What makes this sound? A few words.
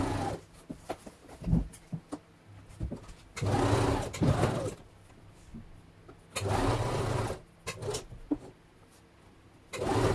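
sewing machine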